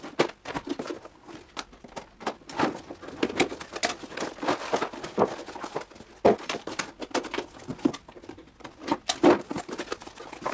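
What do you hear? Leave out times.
Cardboard and plastic packaging being handled: irregular rustling, scraping and light knocks as box inserts and wrapped parts are pulled out and set on a table.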